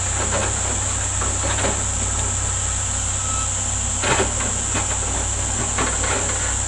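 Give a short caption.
Crawler excavators working.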